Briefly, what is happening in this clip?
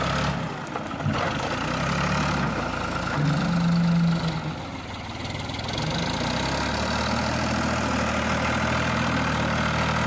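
Ford 445D skip loader's diesel engine running steadily, its pitch rising briefly a couple of times as it works the burn pile.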